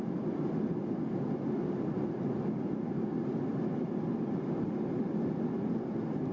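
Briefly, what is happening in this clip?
Steady cabin noise of a Boeing 737-700 in level flight, heard from a window seat over the wing: a constant low rumble of its CFM56-7B jet engines and the airflow over the fuselage.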